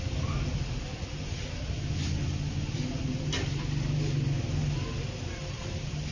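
Steady low rumble of background kitchen noise, with a few sharp clacks from handling on the steel griddle counter, one midway and another near the end.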